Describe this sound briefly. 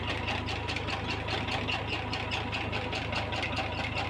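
A tractor's diesel engine running steadily with a rapid, even pulse, driving the well's pump through a pipe from the well.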